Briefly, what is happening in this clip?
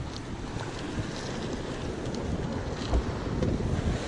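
Sea surf washing against the rocks, with wind buffeting the microphone.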